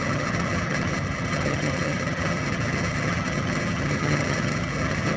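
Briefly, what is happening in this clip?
Blade 350 QX3 quadcopter's four electric motors and propellers buzzing steadily, heard from the camera mounted on the drone.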